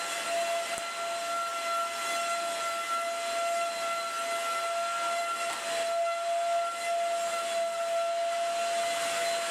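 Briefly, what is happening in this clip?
Alfawise SV-829 700 W corded handheld vacuum cleaner, fitted as a stick with its floor head, running steadily while vacuuming a carpet: a steady motor whine over the rush of air.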